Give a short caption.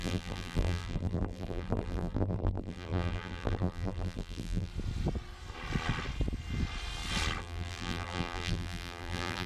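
SAB Goblin 570 electric RC helicopter flying, its rotor and motor whine rising and falling in pitch as it moves about the sky. Gusty wind buffets the microphone underneath.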